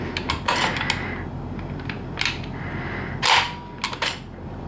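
Clicks and snaps from the upper receiver of a Specna Arms Edge 2.0 M4 airsoft rifle as its spring-loaded part is worked back by hand and let go, springing forward because nothing locks it in the rear position. The sharpest snap, with a brief ring, comes about three and a half seconds in.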